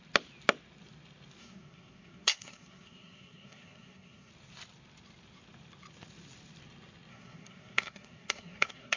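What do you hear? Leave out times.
A knife cutting and scraping green bamboo: scattered cuts and knocks.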